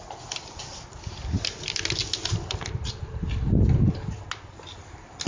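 Scattered clicks and knocks, with a dull thump about three and a half seconds in and a faint steady hum in the middle.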